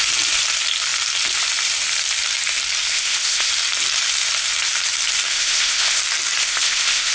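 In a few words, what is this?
frying oil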